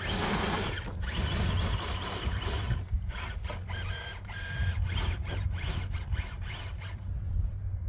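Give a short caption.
Radio-controlled Traxxas TRX4 K10 rock crawler's motor and geared drivetrain whining as it crawls over rocks, with many sharp clicks and knocks of tyres and chassis against stone.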